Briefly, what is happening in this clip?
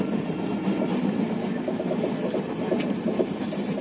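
Moving passenger train heard from inside the carriage: a steady rumble with rapid, even clatter of the wheels on the rails, and a few faint sharper clicks.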